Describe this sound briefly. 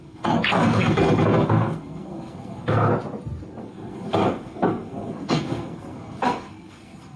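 A pool break or shot: the cue strikes the cue ball and the balls clack together in a quick loud cluster of hits.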